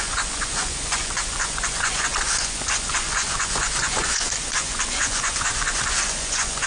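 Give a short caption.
Felt-tip pen drawing quick short strokes on paper.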